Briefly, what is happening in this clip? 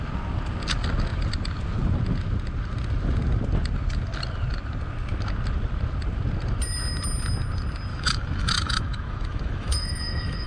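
Steady low wind rumble on the microphone and tyre noise from a bicycle rolling along a paved path, with scattered sharp clicks and ticks.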